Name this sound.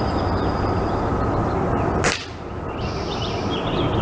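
air rifle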